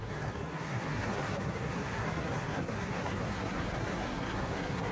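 Wind buffeting the microphone and water rushing along the hull of a sailboat under way, a steady rush with a low rumble beneath.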